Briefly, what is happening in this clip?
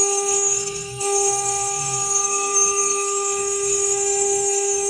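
CNC router spindle running at 12,000 RPM, its 3 mm carbide endmill milling half-inch polycarbonate: a steady whine made of several even tones over a high hiss.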